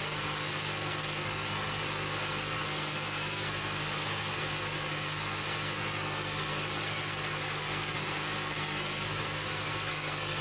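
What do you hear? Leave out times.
Engine on board a fishing boat running steadily, an even low hum with no change in speed.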